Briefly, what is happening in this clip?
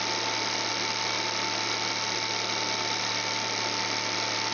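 Film projector running: a steady mechanical whir with a constant high whine over a low hum, and a few faint clicks.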